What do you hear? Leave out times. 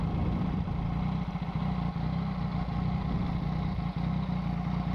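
Yamaha MT-09 inline-three engine through a replica Akrapovic exhaust.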